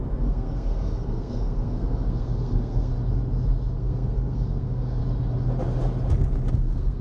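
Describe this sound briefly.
A car driving along a road, heard from inside the cabin: a steady low rumble of engine and tyre noise.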